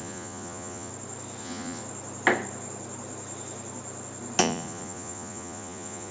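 A serving spoon stirring thick custard with fruit in a bowl and knocking sharply against the bowl twice, about two and four seconds in. A steady, high-pitched pulsing trill runs underneath throughout.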